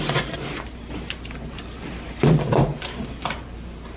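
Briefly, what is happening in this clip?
Handling noises from a box being fetched and handled: a few separate knocks and thumps.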